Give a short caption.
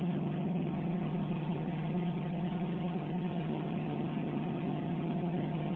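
Steady electrical hum made of several fixed tones, low in level.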